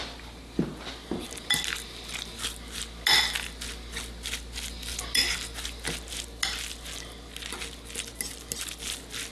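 A metal fork mixing and mashing guacamole in a bowl, clinking and scraping against the bowl at irregular moments. The loudest clinks come right at the start and about three seconds in.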